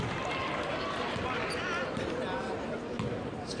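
A basketball bounced on a hardwood gym floor, four bounces about a second apart.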